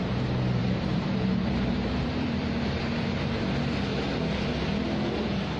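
Road traffic: a steady rush of passing vehicles with a low engine drone that shifts in pitch.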